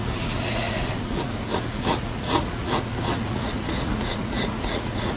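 Graphite pencil drawing on paper: faint, short scratching strokes, about two to three a second, as curved construction lines are sketched.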